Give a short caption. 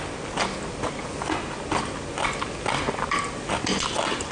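Close-miked eating of Chapagetti black-bean instant noodles: slurping noodles off chopsticks and wet chewing, in many short irregular bursts.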